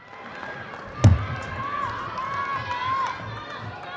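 Table tennis play: a loud thump about a second in, then the sharp clicks of the celluloid-type ball striking bats and table in a rally, with voices in the hall behind.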